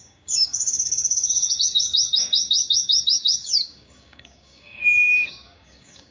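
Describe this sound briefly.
A pleci (white-eye) singing.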